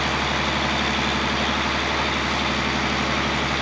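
Heavy engine running steadily at an even speed: a constant low drone with no change in pitch, over a steady rushing noise.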